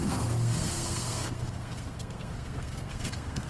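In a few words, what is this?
pressure washer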